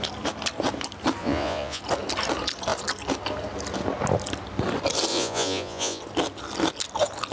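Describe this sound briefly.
Close-miked chewing and lip-smacking: a person eating soft steamed pig skin with fresh leafy herbs, many irregular wet clicks and smacks throughout.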